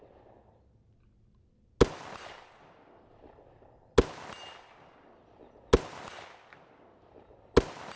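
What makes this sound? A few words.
rifle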